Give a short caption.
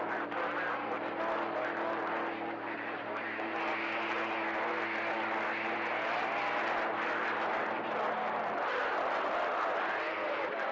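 CB radio receiver on channel 28 carrying skip: static and hiss with garbled, overlapping distant voices.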